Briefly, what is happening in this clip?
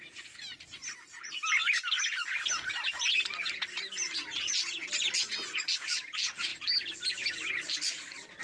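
A flock of budgerigars chirping and warbling.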